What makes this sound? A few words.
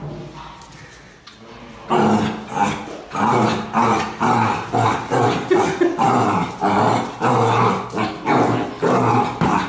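puppy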